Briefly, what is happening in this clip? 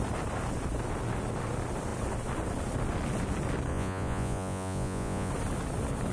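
Strong wind buffeting the microphone over rushing water and spray from a boat under way, with a steady low engine hum underneath.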